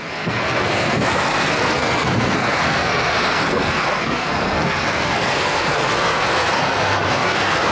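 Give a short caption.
Storm squall: strong wind and heavy rain in a loud, steady rush, with wind buffeting the microphone.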